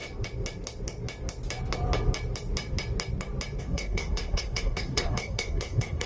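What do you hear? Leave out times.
Welder's chipping hammer tapping the slag off a freshly laid stick-weld bead on a steel bar.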